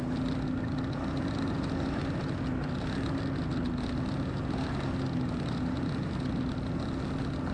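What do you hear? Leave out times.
Snowmobile engine running at a steady cruising speed, a constant drone whose pitch wavers only slightly up and down.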